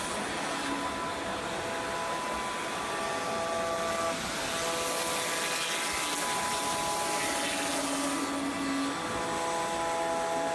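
An SG2540T-3S CNC router's spindle running and milling a wooden foundry pattern: a steady whine of several held tones over a noisy cutting hiss, with a lower tone that comes and goes, loudest for a second or so near the end.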